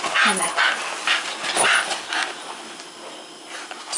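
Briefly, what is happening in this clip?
Shiba Inu panting and moving about.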